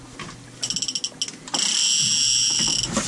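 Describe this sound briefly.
Fishing reel's drag buzzing as a big fish pulls line off against it. It buzzes in three long stretches.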